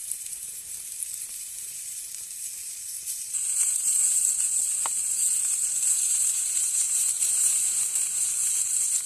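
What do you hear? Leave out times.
Meat slices and garlic sizzling on a flat stone heated over a campfire.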